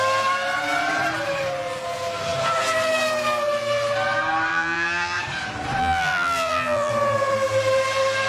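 Ferrari F2004 Formula One car's 3.0-litre V10 running at high revs on track. Its pitch climbs and falls again and again as it accelerates and brakes, with a sudden step about five and a half seconds in.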